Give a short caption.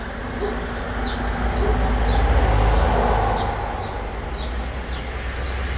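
Birds singing.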